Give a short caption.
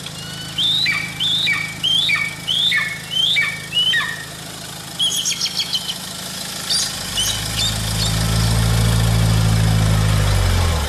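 Small birds chirping over and over, with a vehicle engine running low underneath.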